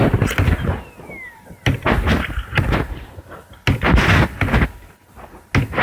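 Irregular knocks, thuds and rubbing from the camera being handled close to its microphone, mixed with sharp clicks of laptop keys as a Wi-Fi password is typed in. The heaviest thud comes about four seconds in.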